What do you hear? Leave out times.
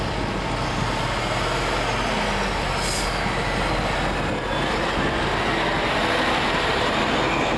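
Vintage diesel semi-truck tractors driving past one after another, their engines running and pulling away.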